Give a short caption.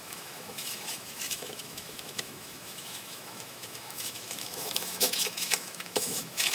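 Hands handling paper pieces, small jars and a glue brush on a work table.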